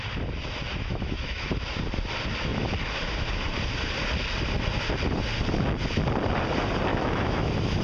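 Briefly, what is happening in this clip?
Twin turboprop airliner's engines at takeoff power during its takeoff roll, a steady rush that grows steadily louder as the plane comes closer, with wind buffeting the microphone.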